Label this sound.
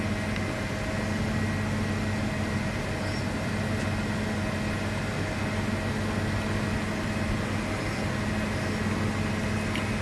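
machine hum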